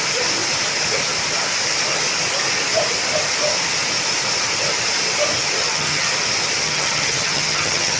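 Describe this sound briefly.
A small village stream pouring over a low concrete weir.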